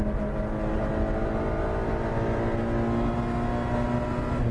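Peugeot 106 Rallye's four-cylinder engine heard from inside the cabin, pulling flat out with its note climbing slowly, then dropping near the end.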